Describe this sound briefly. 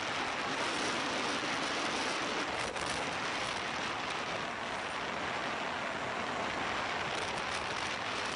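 Wind rushing over the microphone of a moving motorcycle, with the engine running underneath.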